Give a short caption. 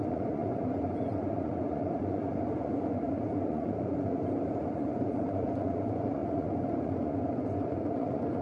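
Steady in-flight cabin noise of a Boeing 737 during descent, heard from a window seat over the wing: an even rush of jet engines and airflow that holds level without rising or falling.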